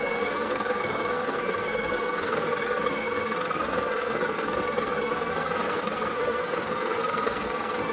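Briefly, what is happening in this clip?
Built-in conical burr grinder of a Breville Barista Express espresso machine grinding coffee beans into the portafilter: a steady motor whine over a grinding rush.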